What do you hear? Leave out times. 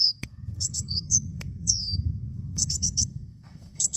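Kolibri daun (a sunbird) calling.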